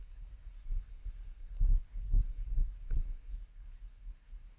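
A steady low rumble with three dull thumps close together a little over one and a half seconds in.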